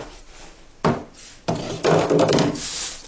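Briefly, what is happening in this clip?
Hard plastic cat-slide panels being lifted out of a cardboard box: scattered knocks and thunks of plastic against cardboard.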